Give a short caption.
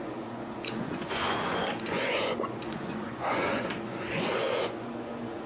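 Forceful breaths in and out during tricep cable pushdown reps.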